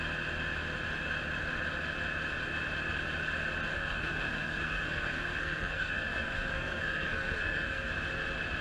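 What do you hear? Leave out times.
Quad bike engine running steadily while riding along a road, with wind rush on the handlebar-mounted camera.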